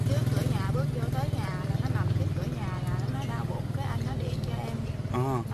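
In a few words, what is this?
vehicle engine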